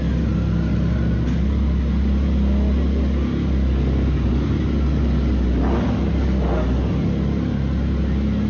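Motorcycle engine running steadily with a loud, low, even rumble.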